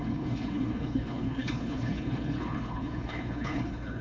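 A steady low rumble of room noise with a few short, sharp clicks of chopsticks and spoons against plates and bowls.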